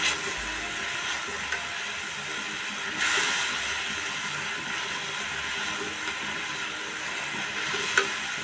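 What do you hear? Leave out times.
Tamarind chutney thickened with cornflour bubbling with a steady sizzle in a kadhai on a gas flame, as it starts to thicken. A silicone spatula stirs it, giving short scrapes now and then.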